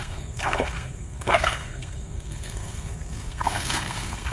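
Hands scooping and sloshing in a shallow hole of muddy swamp water, several short wet sloshes with pauses between.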